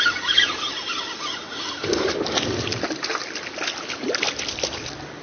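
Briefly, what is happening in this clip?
Water splashing at the surface as a fish hooked on a fishing line thrashes, with a spinning reel being wound.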